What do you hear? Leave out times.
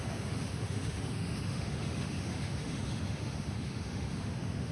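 Glass factory machinery running with a steady low drone that does not change.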